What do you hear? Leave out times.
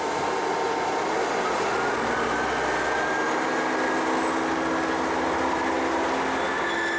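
GWR Class 158 diesel multiple unit running along the platform with loud wheel-on-rail noise.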